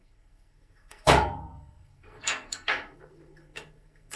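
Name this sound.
bolts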